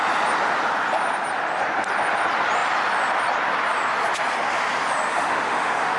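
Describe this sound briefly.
Steady road traffic noise from cars on the bridge roadway below: tyres and engines blend into a continuous hiss.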